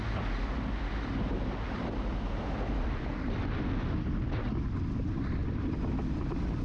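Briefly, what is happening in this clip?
Pegasus XL-SE microlight trike's engine and propeller running steadily under a heavy rush of airflow over the pod-mounted camera, as the trike comes in low and rolls out on grass.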